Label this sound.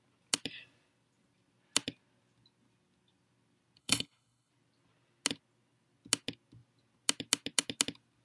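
computer mouse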